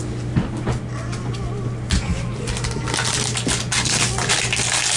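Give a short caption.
Foil wrapper of a baseball card pack crinkling and crackling as it is handled and opened.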